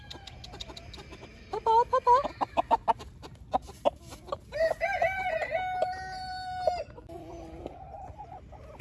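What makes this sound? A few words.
chicken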